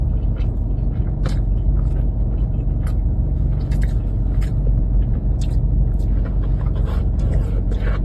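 Close-miked chewing of loaded kimchi fries, with scattered short wet clicks and a fork digging into a paper takeout box, over a steady low hum.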